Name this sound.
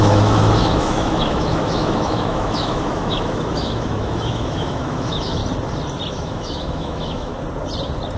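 outdoor ambience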